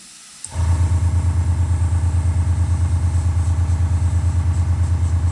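Small piston airbrush compressor kicking on about half a second in and running with a loud, low hum that pulses rapidly and evenly. A faint hiss of air comes just before it starts.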